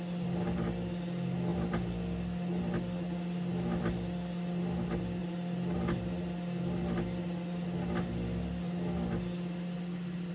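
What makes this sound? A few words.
CNC router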